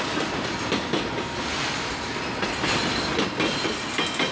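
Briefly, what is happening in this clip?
Piggyback freight train of trailers on flatcars rolling past, its wheels clicking and clattering on the rails.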